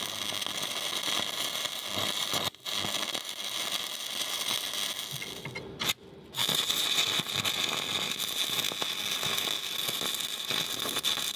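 Stick welder's arc crackling and sizzling steadily while welding an anode strap onto a steel boat keel. The arc breaks off briefly about three seconds in, and again for about half a second a little past six seconds, before it is struck again.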